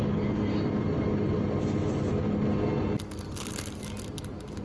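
Steady rumble of a moving vehicle with a low hum, which cuts off abruptly about two and a half seconds in. A quieter stretch with a few light rustles or crinkles follows.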